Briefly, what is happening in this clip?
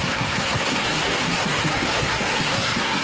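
Band sawmill running steadily with its blade cutting through a redwood log, a continuous machine drone under the hiss of the saw in the wood.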